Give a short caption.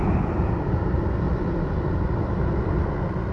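Hot-air airship's engine and propeller droning steadily, overlaid by loud rushing blasts of its propane burner.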